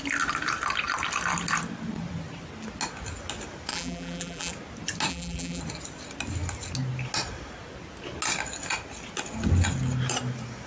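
Liquid poured into a glass bowl for about a second and a half, then a metal spoon stirring it, clinking sharply against the glass about eight times at irregular intervals.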